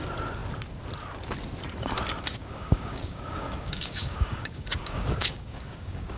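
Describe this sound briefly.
Metal poles and hanging chains of a Camco tripod grill clinking and jangling as they are handled, with scattered sharp knocks and brief metallic rings. The stopper is being tried on different poles because it will not slide easily on the first one.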